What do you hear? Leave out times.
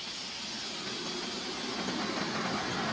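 A vehicle passing on the road.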